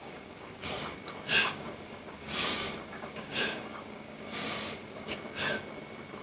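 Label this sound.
breathing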